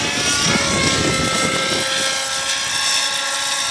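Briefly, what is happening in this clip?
Radio-controlled model helicopter flying, its pitched whine sliding up and down as it manoeuvres.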